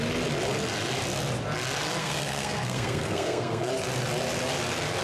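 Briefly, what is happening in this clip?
Several demolition-derby compact cars' engines revving hard and unevenly together as the cars push and grind against one another in a pile.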